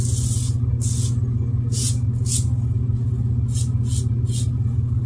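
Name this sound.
safety razor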